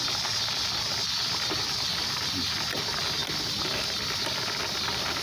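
Fish deep-frying in a pot of hot oil: a steady sizzle, with two sharp clicks about three seconds in.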